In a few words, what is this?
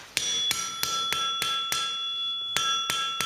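hammer on anvil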